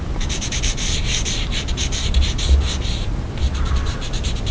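Ink drawing strokes on paper: a quick run of faint, short, scratchy strokes as shading is worked in around a drawn eye, with a brief pause a little past three seconds in.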